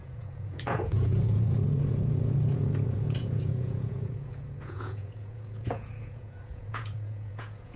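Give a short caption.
Eating at a table: scattered clicks of cutlery on dishes.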